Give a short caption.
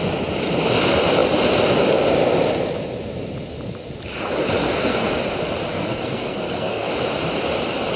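Small sea waves breaking and washing up a sandy beach.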